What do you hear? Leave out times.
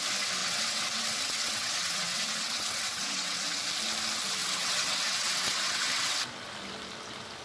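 Marinated chicken pieces sizzling loudly as they go into hot oil and deep-fry, a steady frying hiss.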